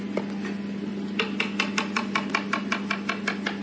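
Chef's knife rapidly slicing mushrooms on a cutting board: quick, even knocks of the blade on the board, about six a second. The knocks stop briefly at the start and pick up again about one and a half seconds in, over a steady low hum.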